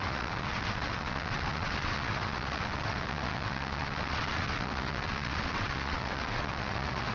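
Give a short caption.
Cessna 140A in flight heard from a wing-mounted camera: a steady rush of wind over the microphone with the engine's low drone beneath it.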